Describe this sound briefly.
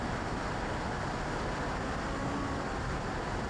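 Wind rushing over the onboard camera of a flying radio-controlled airplane.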